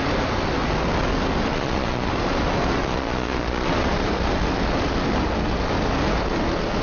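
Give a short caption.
Falcon 9 first stage's nine Merlin 1D rocket engines rumbling as the rocket climbs away after liftoff. The roar is steady.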